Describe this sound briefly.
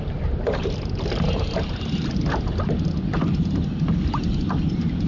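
Water lapping against the hull of a small fishing boat under a steady low rumble, with scattered light clicks and knocks.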